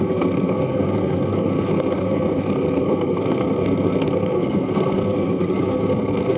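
Steady wind and road noise from a road bike riding in a group, picked up by a bike-mounted action camera's microphone.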